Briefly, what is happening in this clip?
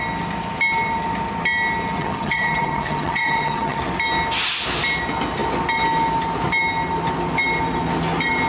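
Kansas City Southern diesel locomotives running past close by, pulling a double-stack container train.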